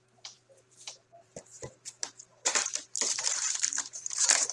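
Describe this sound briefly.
Hockey card box opened and its wrapped packs handled and torn open: a run of crinkles, taps and crackles.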